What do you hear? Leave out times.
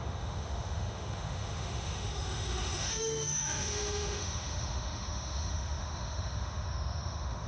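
Radio-controlled OV-10 Bronco model airplane flying overhead with a thin, high motor whine.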